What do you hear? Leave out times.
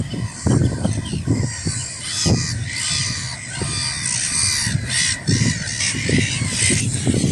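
Breeding colony of black-headed gulls calling: many harsh, overlapping calls without a break, with dull low thumps scattered throughout.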